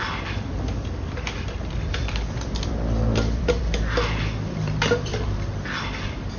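Aluminium cooking pots knocking and clinking as curry is poured from a saucepan into a small serving pot and the saucepan is set down, with a low rumble in the background that swells midway.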